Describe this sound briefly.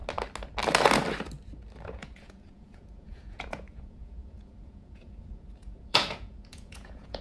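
Thin clear plastic packaging bag crinkling in irregular bursts as it is handled and opened around hard plastic toy tea-set pieces.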